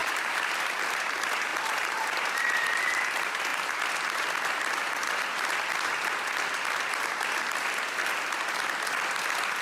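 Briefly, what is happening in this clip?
Audience applauding steadily, a room full of people clapping at once.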